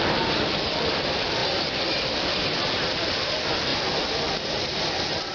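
Steady, even din of a busy exhibition hall, with many voices blending into a wash of noise, while model trains run past on the layout track.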